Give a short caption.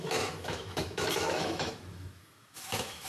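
Kitchen clatter of a pot and utensils.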